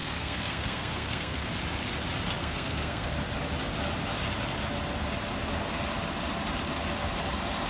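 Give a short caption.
New Holland CX6090 combine harvester running under load while harvesting sunflower, growing steadily louder as it approaches and passes close by.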